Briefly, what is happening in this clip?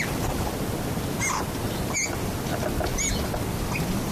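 Small songbirds around a winter bird feeder calling faintly.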